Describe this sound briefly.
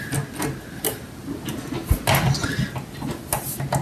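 Light, irregular clicks and ticks of a small Phillips screwdriver working a screw in a laptop's bottom cover.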